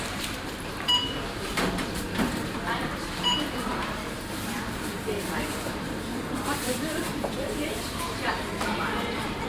monheim, rathaus center, besucher + einkaufswagen
nachmittags in der einkaufspassage rathaus center, passanten, jugendliche, eine lange reihe von einkaufwagen
soundmap nrw:
social ambiences, topographic fieldrecordings